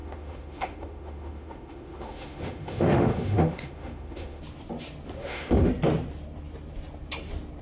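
Two loud knocks: a scuffing bang about two and a half seconds in and a sharper, louder bang about five and a half seconds in, with faint small clicks between.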